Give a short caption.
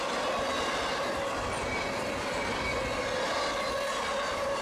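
CSX intermodal freight train's trailer and container cars rolling past at speed: a steady loud clatter and rumble of wheels on rail, with a sustained squealing tone from the wheels over it.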